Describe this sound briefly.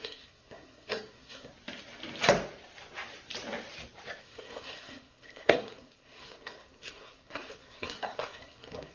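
A cardboard shipping box being handled and cut open with scissors: scattered knocks, scrapes and rustles of cardboard and plastic packing.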